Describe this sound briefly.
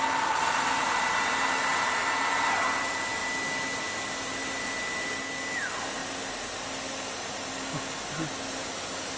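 Spindle of a swinging-head CNC foam milling machine running with a steady high whine over a loud hiss.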